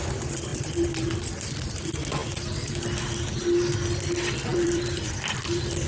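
A pat of butter melting in a hot iron kadai, sizzling faintly with a few scattered small pops as it begins to foam.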